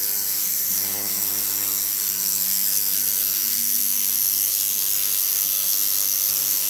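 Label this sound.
tattoo machine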